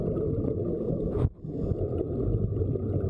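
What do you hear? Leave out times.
Steady muffled underwater rumble picked up by a diving camera in its waterproof housing, broken by a few brief sudden drop-outs.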